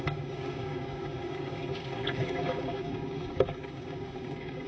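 Hurricane wind and rain, a steady rushing noise, with a single sharp knock about three and a half seconds in.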